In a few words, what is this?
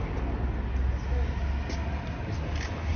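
conversation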